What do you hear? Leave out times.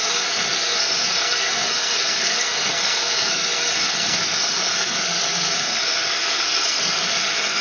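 CNC router spindle running at speed while its small end mill cuts paw-print shapes into a board: a steady hiss of motor and cut with a faint high tone.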